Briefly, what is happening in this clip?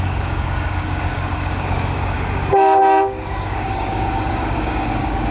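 Diesel semi-trucks rumbling past.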